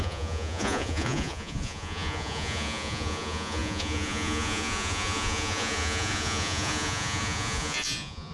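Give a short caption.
An engine running steadily in the background, with a few metallic clinks from tools being handled.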